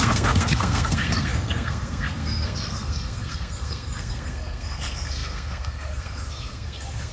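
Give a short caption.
A dog panting, faint.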